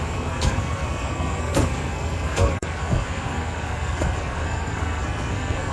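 Steady low rumble of idling emergency-vehicle engines, with a few scattered clicks and knocks. The sound drops out sharply for a moment about two and a half seconds in.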